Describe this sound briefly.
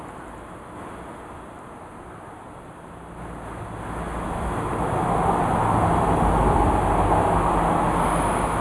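Road traffic passing.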